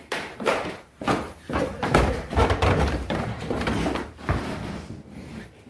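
Footsteps on a narrow wooden staircase: a string of irregular knocks and thumps, roughly two a second.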